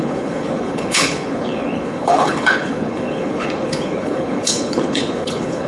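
Cooked lobster shell being cracked and pulled apart by hand: a handful of short, sharp cracks and clicks, the loudest about a second in, over a steady background hiss.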